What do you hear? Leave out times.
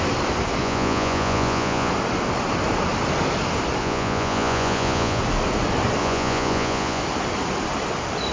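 Rough sea surf washing in and breaking against rocks below a cliff, a steady, continuous wash of waves with a low rumble.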